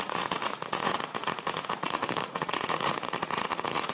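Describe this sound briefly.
Firecrackers going off at ground level in a rapid, continuous crackle of bangs, with a steady hiss under them.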